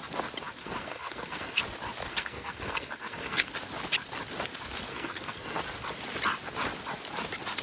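Footsteps on a dirt trail with leashed hog-hunting dogs trotting alongside and panting, plus a few sharp clicks.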